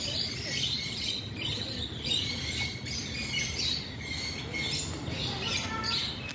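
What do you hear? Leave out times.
Birds chirping and twittering in many short, high calls throughout, over a steady low background rumble.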